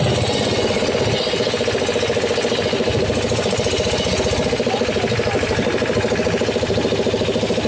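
A motorboat's engine running steadily with a rapid, even beat.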